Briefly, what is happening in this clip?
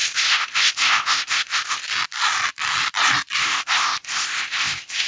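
Hook-and-loop fastener (Velcro).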